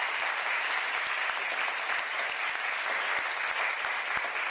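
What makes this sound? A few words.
applause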